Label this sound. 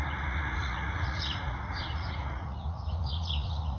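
breathing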